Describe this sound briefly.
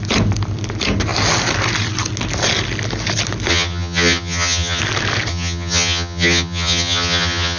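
Glossy slime mixed with clay and glitter being squeezed, pressed and stretched by hand, giving irregular sticky pops and clicks.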